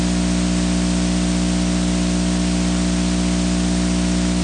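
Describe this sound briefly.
Steady hiss with a low electrical hum made of several steady tones beneath it: the noise floor of a blank stretch of an old 1980s recording, with nothing else happening.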